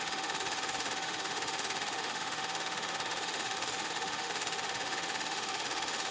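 Cine film projector running: a steady, fast mechanical clatter with a constant whine.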